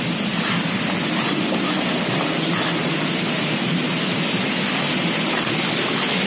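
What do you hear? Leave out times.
Steady faint hiss of background noise with soft rustles and light clicks from hands tossing thin slices of banana stem in flour and seasoning on a banana leaf.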